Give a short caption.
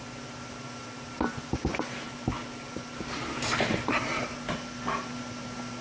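Small rocker switches on a homemade 18650 battery charging station being flicked, giving sharp clicks.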